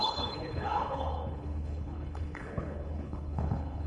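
Loud shouted voices in the first second or so, then a basketball bounced several times on a tiled sport court during play.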